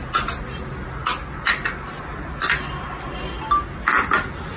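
Plastic scoop clicking and knocking against plastic bowls as food is scooped from a small bowl into a larger mixing bowl: a handful of sharp separate knocks, the loudest short cluster about four seconds in.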